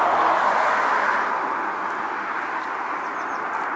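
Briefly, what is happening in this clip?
Road traffic passing.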